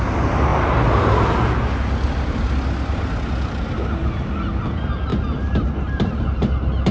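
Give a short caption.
Harbourside street ambience with a steady low rumble.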